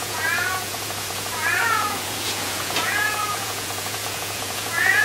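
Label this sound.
cat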